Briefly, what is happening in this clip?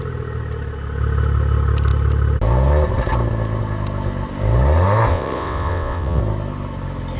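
Maserati Ghibli V6 exhaust idling and being blipped: about seven quick revs, each a sharp rise and fall in pitch, in groups of three, three and one, with the steady idle in between. The sound changes abruptly a few times where takes are cut together.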